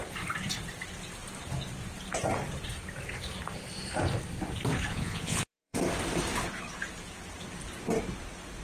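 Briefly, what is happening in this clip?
Tap water running onto screw peppers in a steel bowl as they are washed, in several short takes.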